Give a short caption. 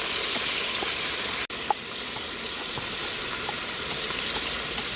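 A steady sizzling hiss from a pot simmering over a wood fire. After a cut, a pestle pounds chillies in a mortar.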